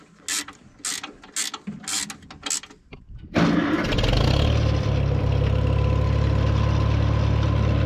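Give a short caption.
A ratchet wrench clicking in short runs.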